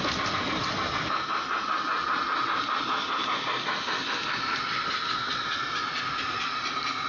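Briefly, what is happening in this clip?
Sound decoder in a Dapol Mogul model steam locomotive, fitted with a Wheeltappers sound file and two speakers, playing a steady, fast beat of steam exhaust chuffs with hiss as the model runs along the track.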